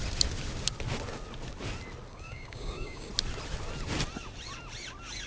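Steady low rumble of river and wind on the microphone, with sharp knocks from the fishing rod being handled during the fight with a salmon. Over the second half comes a string of short rising-and-falling squeaks, several a second.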